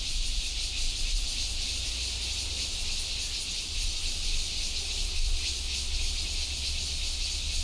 東眼產業道路, Sanxia Dist., New Taipei City - Cicada
Cicada, traffic sound, birds sound